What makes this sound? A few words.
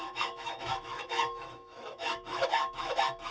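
drill press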